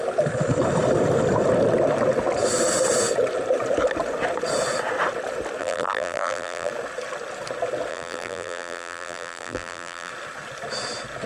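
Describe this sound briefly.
Scuba diver breathing through a regulator underwater.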